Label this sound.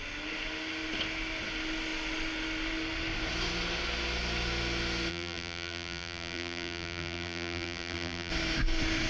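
ice resurfacer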